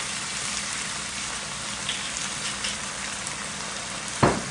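Sofrito of bell peppers, chilies and onion sizzling steadily in a frying pan, just splashed with wine. A few sharp knocks near the end.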